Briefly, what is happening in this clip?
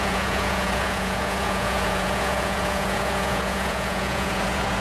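Steady hum of the CP Holiday Train's diesel engine running, with several low tones that hold unchanged and no clack of wheels.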